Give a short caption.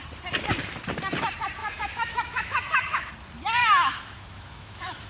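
A person's voice, heard from some distance, calling short cues and encouragement to a dog working an agility course.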